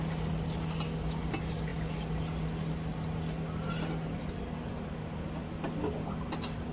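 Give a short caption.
Metal spatula knocking and scraping against an aluminium cooking pot as rice, soya chunks and water are stirred.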